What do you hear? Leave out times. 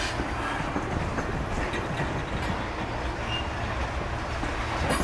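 Ballast hopper cars of a freight train rolling steadily past, wheels clacking over the rails with a constant low rumble. A few short, high screeches of wheel on rail cut in now and then.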